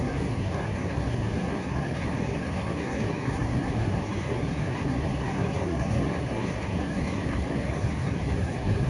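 Heavy rain falling steadily, a constant even rush with no breaks.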